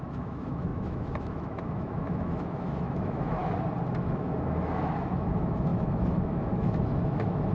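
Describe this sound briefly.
2002 GMC Envoy driving slowly.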